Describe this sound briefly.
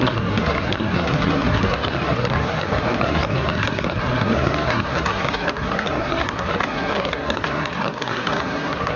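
Steady hiss and patter of falling water on wet pavement, with many small crackles throughout and a faint hum beneath.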